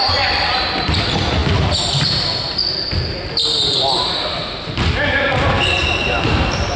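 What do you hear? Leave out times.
A basketball being dribbled on a hardwood sports-hall floor during a game, with sneakers squeaking briefly and often on the court. Players' voices echo in the hall.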